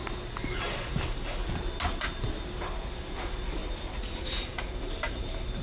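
Two sharp clicks about a quarter second apart over a steady low hum, with a few fainter clicks later.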